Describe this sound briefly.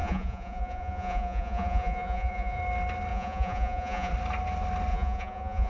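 AFE SS Series disc mulcher on a CAT 299D compact track loader grinding brush and small trees: the loader's diesel engine runs under load with a heavy rumble and a steady, slightly wavering whine. Occasional sharp cracks come as wood is struck by the spinning disc.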